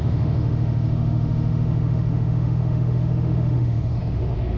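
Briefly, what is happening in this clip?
Diesel engine of a semi-truck heard from inside the cab as the truck pulls back onto the highway and picks up speed. The low engine drone drops and comes back several times as the driver works up through the gears.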